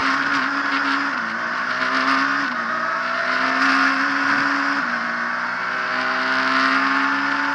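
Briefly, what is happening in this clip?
Abarth Punto S2000 rally car's naturally aspirated two-litre four-cylinder engine heard from inside the cabin at full stage pace, revving up through the gears with a sudden drop in pitch at each shift and easing off briefly before pulling hard again. Loud road and wind rush runs underneath.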